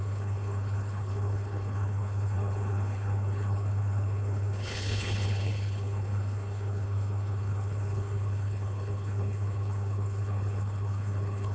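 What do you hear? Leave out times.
Juki industrial sewing machine's motor humming steadily, with two runs of stitching.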